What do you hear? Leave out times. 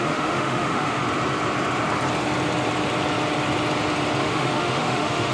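A 2015 Chevy Cruze running with a steady hum.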